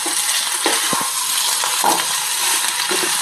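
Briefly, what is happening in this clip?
Chicken pieces in a thick masala sizzling in a non-stick frying pan while being stirred and turned with a wooden spatula, with small scrapes and ticks.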